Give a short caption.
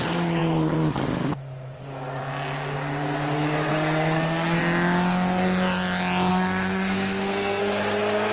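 Rally cars at full throttle on a loose gravel stage, the engines revving high with the pitch climbing and dropping at each gear change. There are four separate passes joined by cuts, each growing louder as the car approaches.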